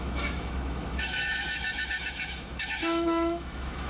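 Truck air horns honking while overtaking another truck: a short toot, then a long high-pitched multi-tone horn for about a second and a half, then a lower horn note briefly, over the steady low drone of a diesel truck engine.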